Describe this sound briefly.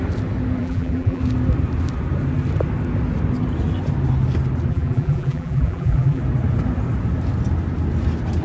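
Trailmaster Cheetah 300 EX go-kart's water-cooled, fuel-injected 300 cc engine idling steadily with a low rumble.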